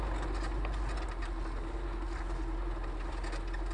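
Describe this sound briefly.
UAZ 4x4 engine running steadily at low speed while the vehicle pushes through overgrown forest track.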